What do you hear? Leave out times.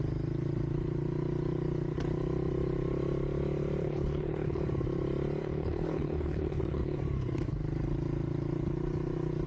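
Youth off-road motorbike riding across rough grass, its motor running continuously under load. The note sags and climbs back several times as the throttle is eased off and opened again.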